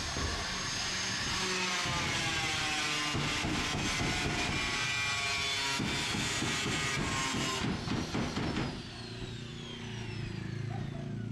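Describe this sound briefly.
Handheld electric power tool working on the steel decking, its motor whine sliding up and down in pitch as the load changes.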